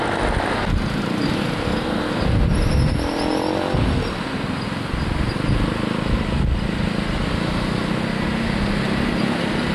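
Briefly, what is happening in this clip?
Motorcycle engine running while riding in traffic, its pitch shifting with the throttle, under a heavy uneven rumble of wind on the microphone.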